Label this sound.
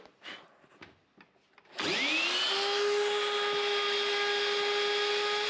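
router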